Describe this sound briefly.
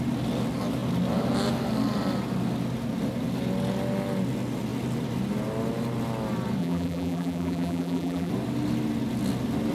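Several off-road race buggies' engines running, with repeated revs rising and falling over a steady drone.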